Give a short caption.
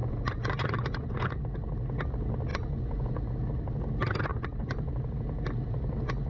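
A car driving, with a steady low rumble of engine and road noise and frequent irregular sharp clicks and rattles on top.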